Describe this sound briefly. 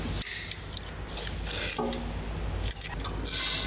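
Metal hand tools clinking, tapping and scraping against a Mitsubishi diesel forklift engine block as wrenches work bolts loose, with scattered sharp metal knocks.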